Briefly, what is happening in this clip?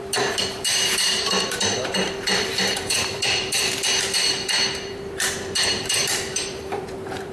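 Hammer striking metal on the underside of a car.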